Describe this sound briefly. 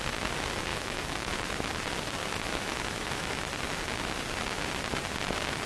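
Old-film soundtrack noise: a steady hiss with scattered clicks and pops.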